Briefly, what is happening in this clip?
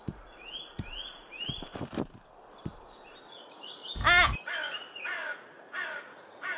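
Small birds chirping.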